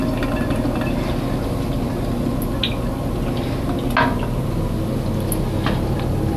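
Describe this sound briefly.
High-powered Eljer toilet flushing, very loud.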